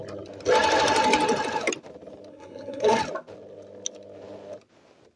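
Electric sewing machine running a seam steadily, louder for about a second near the start, then quieter, and stopping shortly before the end.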